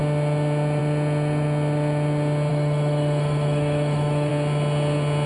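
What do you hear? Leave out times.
Brushless electric motor (Scorpion 4020-10) and APC 11x10 propeller of a Kyosho Spitfire 50 EP model plane at steady throttle: a loud, unchanging hum, heard from a camera riding in the plane's cockpit.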